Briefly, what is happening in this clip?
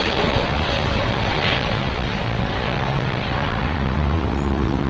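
Airbus A321neo's CFM LEAP-1A turbofan engines whining on low final approach.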